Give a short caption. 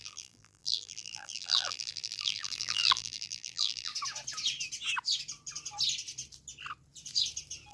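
Birds chirping rapidly and without pause, high-pitched and dense.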